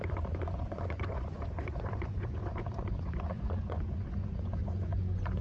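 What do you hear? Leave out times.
Plastic toy tractor wheels rolling over dirt, grit and dry leaves, giving a run of irregular crackles and clicks over a steady low rumble.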